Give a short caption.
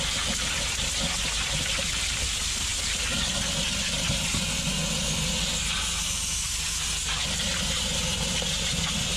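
High-pressure drain jetter wand spraying a steady jet of water that hisses and splatters onto paving and a floor drain grate, with a steady engine hum from the jetter underneath.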